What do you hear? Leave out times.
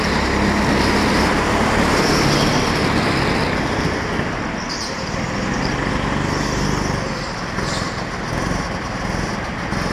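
Go-kart engine heard from onboard, running hard round the laps.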